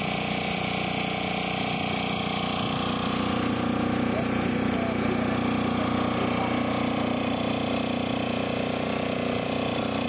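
Small motorboat's engine running steadily at an even pitch as the boat cruises, with water rushing along the hull.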